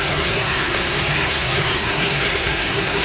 Fontaine Hotel de ville Paris
circulation
son mécanique
18 May 2010, 14:30